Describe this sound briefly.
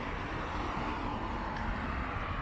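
A van passes on the road close by.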